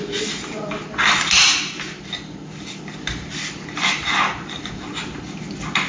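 A cloth rag wiping out the oiled action of a Browning BAR Mark 3 rifle, a series of short rubbing swishes against the metal, with one louder sharp scrape about one and a half seconds in.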